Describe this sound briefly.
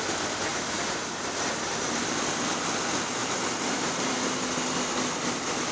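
Heavy truck engines running steadily.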